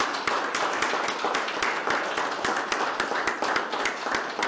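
People applauding, with a few nearby hand claps standing out sharply over the steady clapping of the rest.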